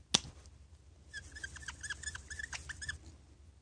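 A Copic marker's cap comes off with a single sharp click, then the felt tip squeaks on the craft mat in a quick run of short, high chirps as it is scribbled back and forth.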